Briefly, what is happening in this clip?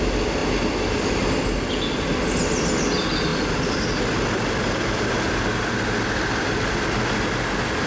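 South West Trains Class 159 Sprinter diesel multiple unit passing at low speed, its underfloor diesel engines running steadily under the wheel and rail noise.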